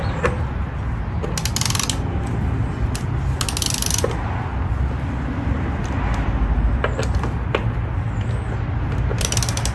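Hand ratchet with a 10 mm socket clicking in short runs as the ignition coil pack bolts are loosened, with separate metallic clicks and clinks of the tools in between, over a steady low hum.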